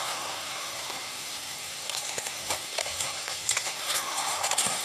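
Handling of a small cardboard box, its paper sleeve and the foam packing inside: light rustles and taps, with several sharper clicks in the second half.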